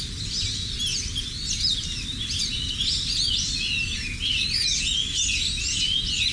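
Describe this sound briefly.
A dense chorus of many small birds chirping and twittering over one another without a break, over a steady low rumble.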